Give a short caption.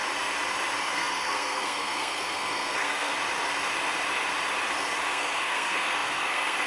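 Electric heat gun blowing steadily: an even rush of air with a faint fan-motor hum, heating the polyethylene hull of a kayak to soften it for plastic welding.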